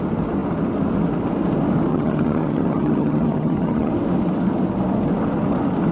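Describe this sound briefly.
Miniature train running steadily on 7.5-inch gauge track.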